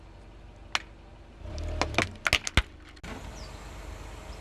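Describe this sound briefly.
Car tyre rolling slowly over small objects on asphalt and crushing them.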